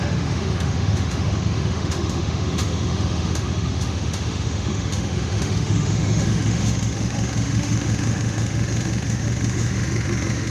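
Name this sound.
locomotive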